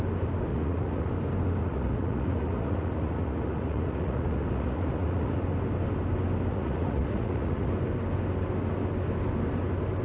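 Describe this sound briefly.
Steady road and engine noise heard from inside a moving car's cabin, mostly a low rumble.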